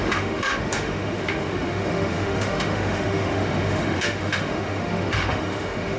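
Metal tongs clinking and scraping against a metal pan and a ceramic plate as spaghetti is plated: several sharp clinks, the loudest about five seconds in, over a steady background hum.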